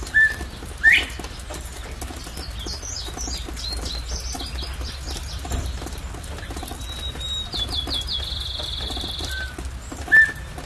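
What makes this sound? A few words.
bobwhite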